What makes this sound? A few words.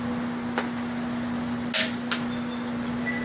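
wire cutters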